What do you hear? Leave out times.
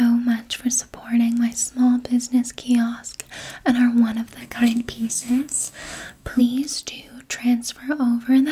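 A woman's voice close to the microphone, talking softly and partly whispering in short phrases, the soft-spoken ASMR style.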